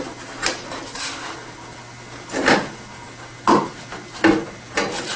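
Plastic light cover being pressed and snapped into the head unit of a Genie Stealth 750 belt-drive garage door opener: about five short, sharp plastic clicks and taps, a second or so apart.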